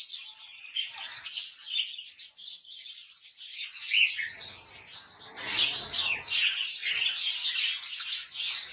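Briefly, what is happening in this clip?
Fallow king budgerigars chattering and warbling without a break, a dense run of high chirps and squawks.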